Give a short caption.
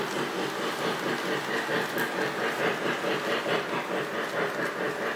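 Model electric train running around its track, a steady rattling whir of wheels and motor.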